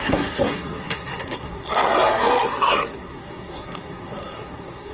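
A few faint clicks, then a person breathing out heavily for about a second.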